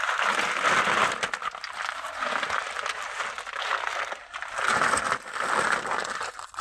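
Woven plastic sack rustling and crinkling as hands pull it open and rummage inside it, on and off with no steady rhythm.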